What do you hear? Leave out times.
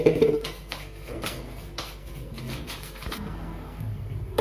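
Handling sounds at a mixer-grinder's plastic jar: melon chunks dropped in with scattered light knocks and clicks.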